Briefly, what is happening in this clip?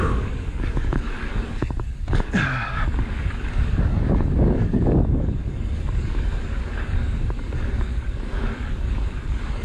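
Wind buffeting the camera microphone, mixed with the rumble and rattle of a mountain bike riding fast down a dirt trail.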